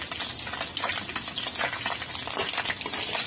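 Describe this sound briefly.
A perforated metal skimmer scraping and clinking against a metal wok as fried food is stirred and scooped out, with many short sharp clicks over a steady sizzle of hot oil.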